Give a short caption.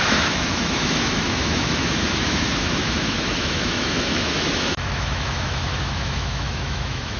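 Heavy surf from a typhoon swell crashing continuously onto the shore, rocks and breakwater, with wind rumbling on the microphone. The sound of the surf shifts abruptly several times.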